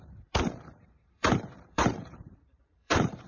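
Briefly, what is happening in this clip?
Colt AR-15 rifle in 5.56×45 firing semi-automatic shots.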